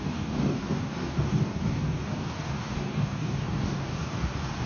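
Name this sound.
thunderstorm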